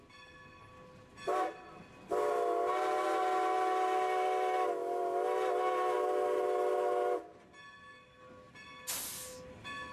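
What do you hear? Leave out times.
Steam whistle of Baldwin 2-10-0 Decapod No. 90 sounding.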